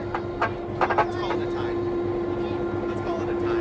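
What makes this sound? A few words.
diesel locomotive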